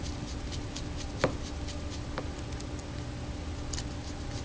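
Small screwdriver turning a tiny screw with a spacer into a model helicopter's plastic rotor head: faint scattered ticks and clicks, with a sharper click that rings briefly about one and a half seconds in, over a low steady hum.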